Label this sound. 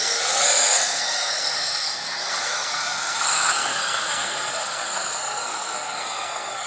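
ducted fan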